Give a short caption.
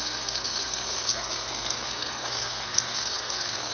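Brastemp Ative 11 kg top-load washing machine filling with its lid open: water gushing steadily from the fill outlets around the tub rim and splashing down into the drum.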